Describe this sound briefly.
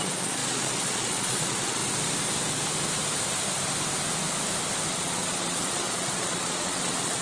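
Heavy rain pouring steadily, a dense even hiss.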